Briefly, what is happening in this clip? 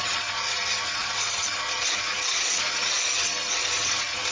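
Electric shaver running continuously with a steady buzzing hum.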